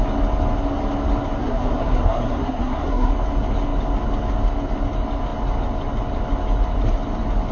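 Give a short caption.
Homemade ride-on garden-railway locomotive running steadily along its track, heard from inside its cab: a constant drive drone with a low rumble.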